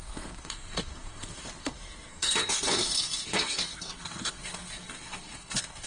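Cardboard shipping box being cut and pulled open by hand: scattered knocks and clicks, and a short tearing rasp of cardboard and tape just under two and a half seconds in. A knife clinks as it is set down on a glass tabletop about three and a half seconds in.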